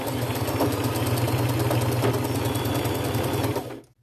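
Domestic electric sewing machine running at a steady speed, sewing a zigzag stitch through lace and cotton fabric, with a couple of sharper clicks along the way. It stops suddenly at the end.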